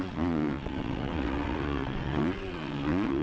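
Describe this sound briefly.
KTM motocross bike engine revving hard and falling back again and again as the rider accelerates, shifts and rolls off the throttle around the dirt track.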